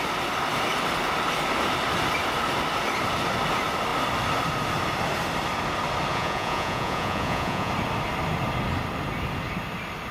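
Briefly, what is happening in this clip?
Container freight train's wagons rolling past on the rails: a steady rumble.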